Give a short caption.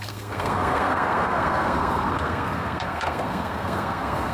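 Cars passing on a nearby road: tyre and road noise swelling up, easing off.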